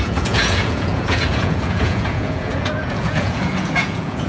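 Small mine-train locomotive and its rider cars rolling slowly along the track, a steady low rumble with scattered metallic clanks and rattles from wheels and couplings.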